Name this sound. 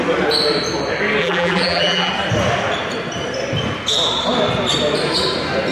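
buzzer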